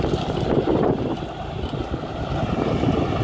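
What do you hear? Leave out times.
John Deere tractor's diesel engine running steadily under load as it pulls a mounted plough through the soil.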